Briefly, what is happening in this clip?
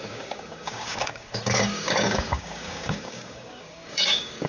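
Metal clinking, tapping and rattling as a camp lantern's metal parts are handled and fitted together, in a busy run of sharp clicks.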